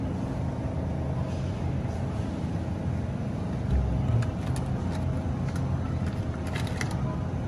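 Supermarket aisle ambience: a steady low hum and rumble beside open refrigerated display cases. In the second half come a few short clicks and rustles as plastic-wrapped sausage packs are handled on the shelf.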